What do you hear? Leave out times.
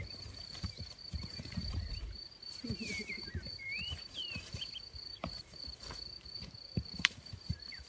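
Summer pasture ambience: a steady, pulsing insect buzz, scattered bird chirps and a low rumble of wind on the microphone.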